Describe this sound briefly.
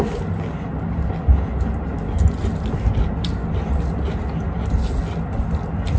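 Close-up eating sounds: wet chewing and lip smacking as rice and fish curry are eaten by hand, with fingers squishing and mixing rice on steel plates. Many small, irregular clicks and smacks.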